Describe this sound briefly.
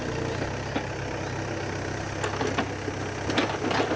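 Yanmar B7 mini excavator's diesel engine running steadily while it digs, with the bucket clattering and scraping through soil and roots in several bursts.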